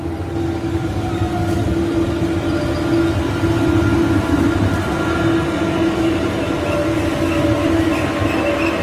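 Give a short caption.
Electric KLIA Transit airport train pulling into the platform and standing at it, with a steady electric whine and hum from the train.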